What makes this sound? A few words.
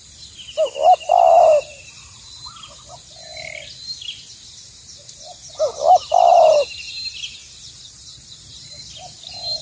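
dove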